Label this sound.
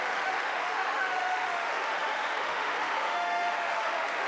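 tennis match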